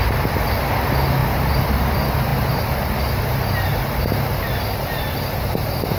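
Outdoor ambience of a cricket chirping at an even, steady rate, over a low steady hum. A few faint short falling notes come in during the second half, with a few faint clicks.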